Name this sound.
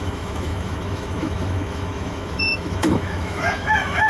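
rooster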